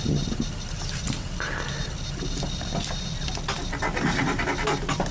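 Scratch-off lottery ticket being scratched: faint, quick rasping strokes across the card's coating, which grow denser and louder in the last couple of seconds.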